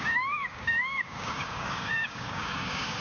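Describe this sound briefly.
Bird-scaring sounds broadcast from an airport wildlife-control vehicle's roof loudspeakers to drive birds off the runway.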